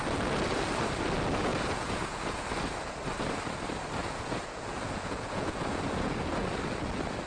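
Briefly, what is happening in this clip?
Heavy wind rush on a motorcycle rider's helmet-mounted camera microphone at road speed.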